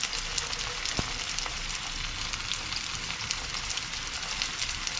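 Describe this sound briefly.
Food frying in a pan.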